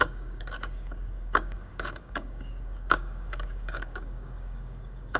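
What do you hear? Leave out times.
Sharp, irregular metal clicks and clinks of a wrench on the battery's negative terminal clamp as the cable is reconnected. A few light ones come first.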